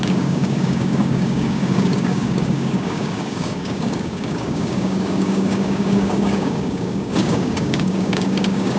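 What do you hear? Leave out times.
Range Rover P38 driving on a snowy, slushy road on BFGoodrich Mud-Terrain KM2 tyres, heard from inside the cabin: a steady mix of engine hum and tyre and road noise.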